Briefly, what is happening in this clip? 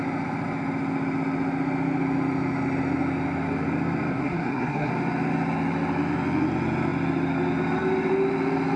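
Gas turbine of a Boeing Jetfoil 929-115 hydrofoil ferry starting up.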